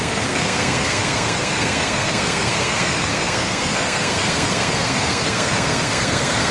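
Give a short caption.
River rapids and waterfall: water pouring over rock slabs and crashing into white water, a loud steady rush.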